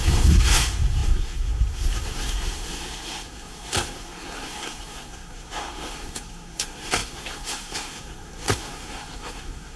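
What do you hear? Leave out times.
About six sharp, isolated knocks at uneven intervals.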